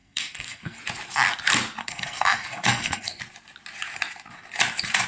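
Hands rummaging in a cardboard phone box and its packaging: irregular rustles, scrapes and small knocks, starting about half a second in.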